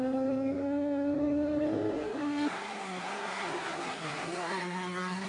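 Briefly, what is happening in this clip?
Rally car engine at hard throttle, its pitch climbing and dropping repeatedly as it works through the gears.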